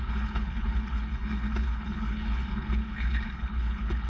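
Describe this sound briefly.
Wind and road noise on a camera mounted low on a moving handbike.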